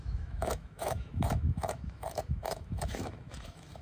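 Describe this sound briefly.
Knife work on a raw bull leg on a wooden board: irregular sharp clicks and taps as the blade cuts through meat and membrane and knocks against the board.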